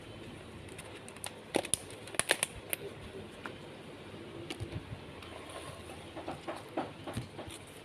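Clear plastic food containers and lids handled on a counter: a cluster of sharp plastic clicks and knocks about one and a half to two and a half seconds in, and lighter scattered clicks in the second half, over a steady background hiss.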